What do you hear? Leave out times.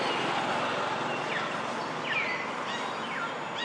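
Outdoor ambience.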